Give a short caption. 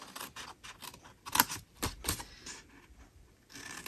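Small craft scissors snipping into cardstock: several short, sharp cuts with pauses between them, as slits are cut along the score lines.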